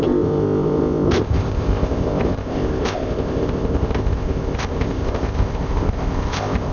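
Suzuki Raider 150 Fi single-cylinder motorcycle riding at speed, its engine note under heavy wind noise on the microphone. A steady engine tone fades about a second in, and scattered sharp clicks run through the rest.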